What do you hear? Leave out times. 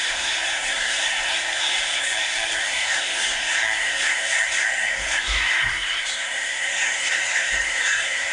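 Cordless electric hair clippers running with a steady motor hum, the blade buzzing as it cuts close hair around the shaved design lines.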